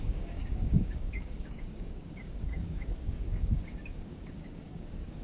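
Outdoor pond-side ambience: a steady high insect drone with scattered short bird chirps over a low wind rumble on the microphone, and a soft thump about half a second in.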